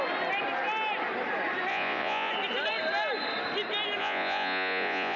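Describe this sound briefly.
Coaches and spectators shouting over the hubbub of a big arena crowd during a youth wrestling match, with scattered short knocks.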